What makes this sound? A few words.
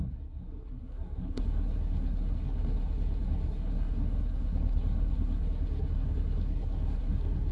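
airgun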